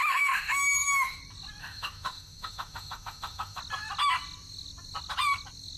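A rooster crows in long, level-pitched calls during the first second or so, then chickens cluck in short, sharp calls. A steady high-pitched hum runs underneath.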